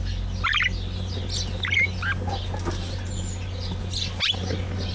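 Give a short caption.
Budgerigars chirping: scattered single high chirps.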